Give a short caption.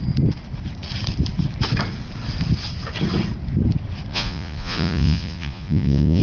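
Straw-bale bonfire crackling while a pitchfork rustles through straw and scrapes on a metal trailer bed.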